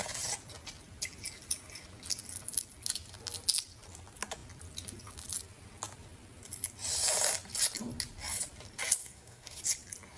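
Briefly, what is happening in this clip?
Close-miked eating sounds of a person eating spicy crayfish.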